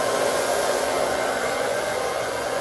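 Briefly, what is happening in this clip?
Hand-held hair dryers blowing steadily while long hair is blow-dried with a round brush.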